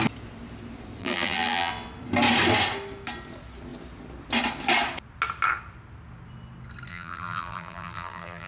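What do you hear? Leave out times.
Kitchen tap water running into a sink in several short gushes, with plates and dishes clinking, as dishes are washed.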